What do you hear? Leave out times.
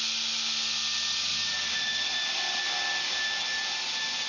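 Horizontal log sawmill cutting lengthwise through a log: a steady, loud, high hiss of the blade in the wood over the even hum of the saw's motor.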